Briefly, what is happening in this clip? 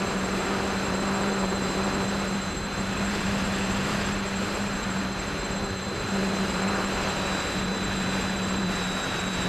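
Electric motor and propeller of a Pelikan Gama 2100 electric motor glider running under power in flight, heard from a camera mounted on the model: a steady hum with a thin high whine above it, over loud wind rush.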